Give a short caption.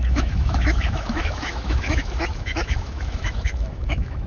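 A flock of ducks quacking in many short, rapid calls while squabbling and pecking at each other over food thrown to them, over a steady low rumble.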